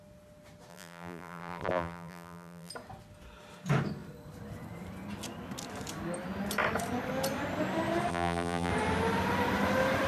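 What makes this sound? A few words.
lathe motor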